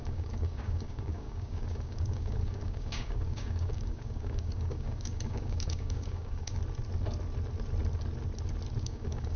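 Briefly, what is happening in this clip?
Wood logs burning in a fireplace: a steady low rumble of flame with frequent small crackles and pops, and a few sharper snaps scattered through.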